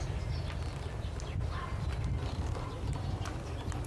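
Scattered light clicks and knocks of woody bare-root bougainvillea stems being handled, over a steady low rumble.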